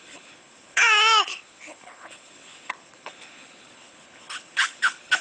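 Young baby vocalizing: one loud, high, wavering coo-squeal about half a second in, lasting about half a second. Faint little mouth sounds follow, then three short, sharp breathy sounds in quick succession near the end.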